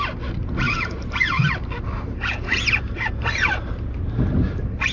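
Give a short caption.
Spinning reel zinging in about six short bursts, each rising and falling in pitch, as a hooked fish is fought on a bent rod.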